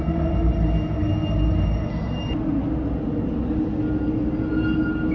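Ambient drone soundtrack of a projection art installation: sustained steady tones over a low rumble, some higher notes dropping out about two and a half seconds in and new ones coming in near the end.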